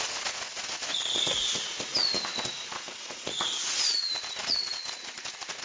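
Fireworks going off: a rapid, uneven run of pops and bangs, with about five short high whistles, most dipping slightly in pitch as they fade.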